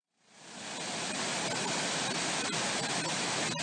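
Shallow surf foaming and rushing over a stony shore, close up: a steady hiss that fades in over the first second and cuts off abruptly just before the end.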